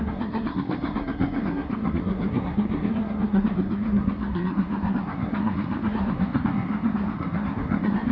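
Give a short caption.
A steam train running: a steady, dense mechanical noise that grows gradually louder.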